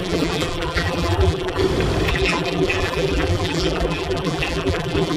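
Mouth sounds of eating fried chicken wings: scattered small wet clicks, smacks and crunches of chewing and pulling meat off the bone, over a steady low hum.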